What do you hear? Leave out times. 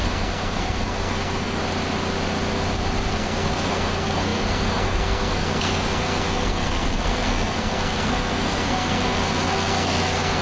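Diesel engine of an open-sided tourist tram-bus running steadily as it drives, heard from aboard, with a constant low rumble and road and wind noise.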